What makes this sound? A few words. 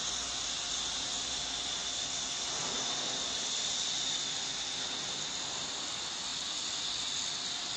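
roasting machine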